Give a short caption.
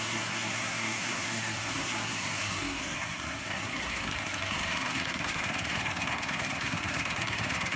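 Small engine running steadily.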